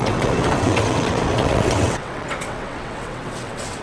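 Busy city ambience: a loud, steady low rumble of traffic or trains with scattered footstep-like clicks. About two seconds in it cuts off abruptly to a quieter shop ambience with light clicks and knocks.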